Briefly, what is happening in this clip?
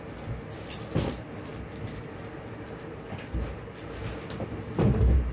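Bedding being handled as a bed is made: fabric rustling.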